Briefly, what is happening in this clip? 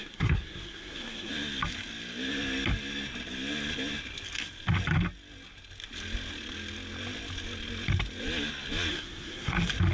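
Dirt bike engine running at low, rising and falling revs, with sharp knocks and clatter several times as the bike rides over rocks and ruts.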